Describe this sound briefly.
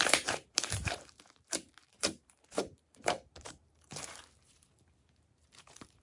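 Crunchy slime with small beads mixed in, squeezed and pressed by hand: runs of crackling pops and squishes.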